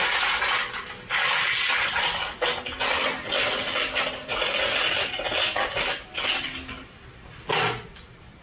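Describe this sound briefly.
Plastic food packaging crinkling and rustling in dense irregular bursts as it is torn open and handled.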